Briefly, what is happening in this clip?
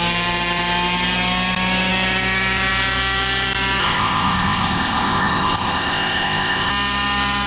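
Century Predator Gasser RC helicopter's two-stroke gasoline engine and rotor head spooling up.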